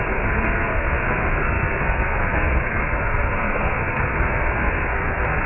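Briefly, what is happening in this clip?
Waterfall and a stream cascading over rocks: steady, loud rushing water.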